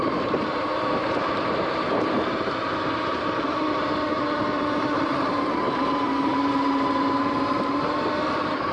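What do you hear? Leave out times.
Electric bike motor whining while riding on a dirt trail.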